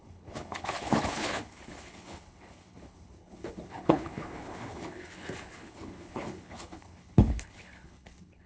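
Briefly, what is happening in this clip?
Cardboard box being opened and its paper packing handled, with irregular crinkling, rustling and tearing and scattered clicks.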